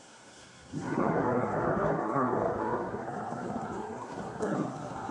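Thunder: a sudden loud crack about half a second in that rolls on as a long rumble, slowly fading, over the steady hiss of rain.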